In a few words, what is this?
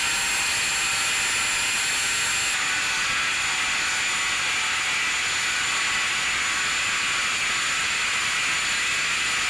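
rotary tool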